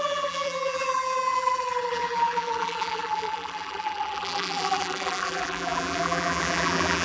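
A fire truck's Federal Q mechanical siren winding down in one long, slowly falling wail. About five and a half seconds in, the ladder truck's engine rumble and road noise grow louder as it passes close by.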